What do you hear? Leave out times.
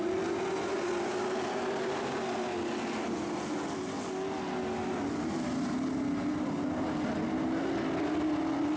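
A pack of dirt-track Pro Truck race trucks running at racing speed, several engines at high revs together.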